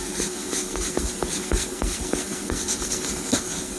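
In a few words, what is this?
oil pastel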